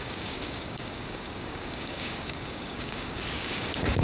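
Knitting needles clicking softly against each other twice, about a second in and again a second and a half later, over a faint rustle of wool being worked.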